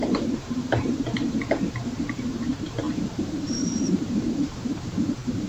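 Computer keyboard typing: scattered key clicks, thicker in the first half, over a steady low background hum, with a brief high-pitched tone about three and a half seconds in.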